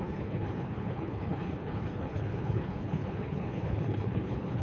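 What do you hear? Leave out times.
Steady road and engine noise inside a moving car.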